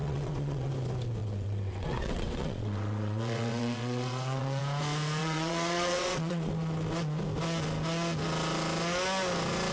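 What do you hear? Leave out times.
Supercharged Honda K24 four-cylinder of a race-prepared Civic at full throttle, heard from inside the cabin.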